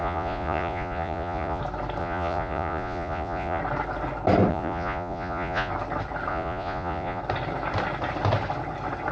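Stew simmering in a stainless steel pot on an electric hob: steady bubbling with small pops, and one sharp knock about four and a half seconds in.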